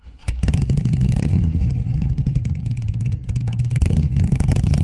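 Motorcycle engine running, with a quick rev about one and a half seconds in and again about four seconds in.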